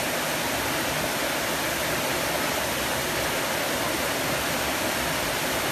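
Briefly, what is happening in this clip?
Heavy tropical downpour pouring onto corrugated metal roofs: a loud, steady, dense hiss of rain with no letup.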